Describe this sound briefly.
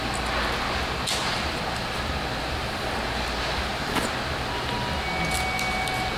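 Steady low background hum of a large indoor room, with a few light clicks and taps scattered through it.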